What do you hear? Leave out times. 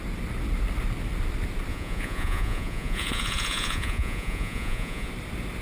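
Low rumble of movement and wind on the microphone as an airsoft player shifts behind cover.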